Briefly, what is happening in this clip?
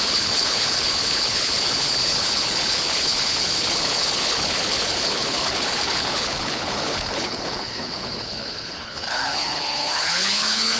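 Two-stroke engine of a Malossi 77cc-kitted Piaggio Zip racing scooter, heard on board, buzzing loud and high at full throttle.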